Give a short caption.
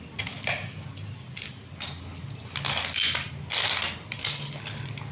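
Loose plastic LEGO minifigures and pieces clicking and clattering against each other and a hard floor as they are sorted by hand: irregular light clicks, a few louder knocks.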